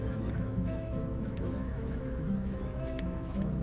field near Manheim, Germany - Klimacamp activities, ambience
a week of protests and activities take place here. Tuesday evening, camp ambience.
(Sony PCM D50, DPA4060)